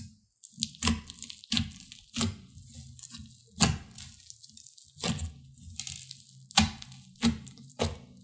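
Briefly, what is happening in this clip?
Crunchy slime packed with foam beads being stretched, squeezed and pressed by hand, giving dense runs of crackling pops and snaps with squishy thuds.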